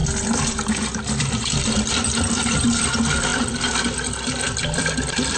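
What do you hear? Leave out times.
Liquid pouring from an upturned plastic bottle into a large 2-litre stainless-steel tumbler, a continuous splashing fill.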